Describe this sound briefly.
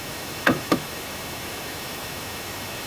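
Five sharp knocks in a canoe.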